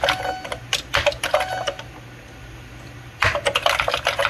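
Keys being typed on a Commodore 128 keyboard: two quick runs of keystroke clicks, separated by a pause of about a second and a half.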